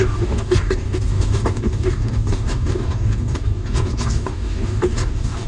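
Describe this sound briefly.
Newborn puppies whimpering.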